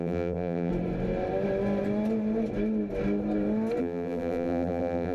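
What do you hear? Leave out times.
Renault Clio rally car's engine, heard from inside the cockpit, pulling hard at full throttle.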